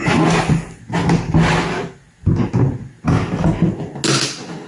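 Needle-nose pliers scraping and twisting at the plastic screen insert jammed in the filler neck of a plastic 5-gallon gas can. The plastic scrapes and knocks in a series of irregular bursts as the insert is wrenched loose.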